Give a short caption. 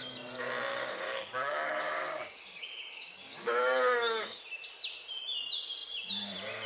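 Sheep bleating.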